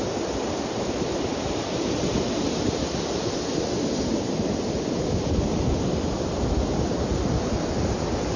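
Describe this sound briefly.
Ocean surf breaking offshore and washing up a sandy beach in a steady rush.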